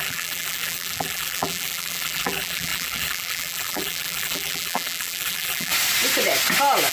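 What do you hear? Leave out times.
Chopped bell peppers and onions sizzling in a hot wok with garlic, stirred with a wooden spatula that knocks and scrapes against the pan. The frying is a steady hiss.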